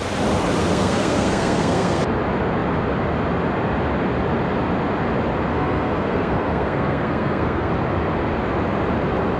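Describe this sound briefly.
Loud, steady rush of a river cascade pouring through a narrow sandstone slot canyon.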